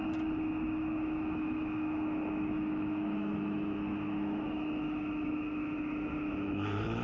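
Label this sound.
car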